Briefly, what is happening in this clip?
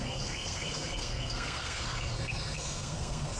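Wild birds chirping in runs of short, quick, falling notes, over a low steady rumble.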